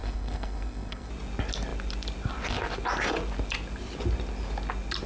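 Close-miked chewing of a mouthful of raw tomato, with soft wet clicks and smacks of the mouth and a few louder ones around the middle.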